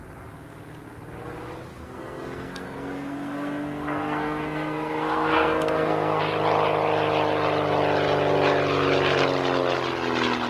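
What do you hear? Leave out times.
Single-engine propeller aircraft flying aerobatics, its engine note rising and falling in pitch and loudness with the manoeuvres.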